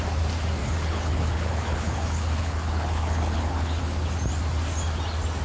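A large flock of blackbirds calling, with many short high calls scattered throughout over a steady low rumble.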